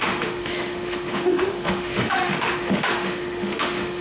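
Treadmill motor humming steadily at its slowest speed, with irregular light clicks and taps as a puppy's paws and claws strike the moving belt.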